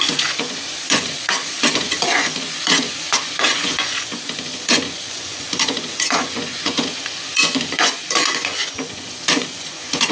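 A ladle scraping and knocking against the inside of an aluminium pressure cooker as chopped onion, tomato and ginger-garlic paste are stirred and sautéed in hot oil, over a steady sizzle. The strokes come irregularly, one or two a second, and thin out near the end.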